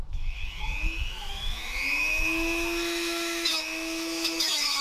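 Dremel rotary tool fitted with a grinding stone spinning up with a rising whine, then running steadily at high speed. Its pitch dips briefly twice in the second half as it is worked against the SC-Project SC1-R silencer's welded end cap to free the dB killer.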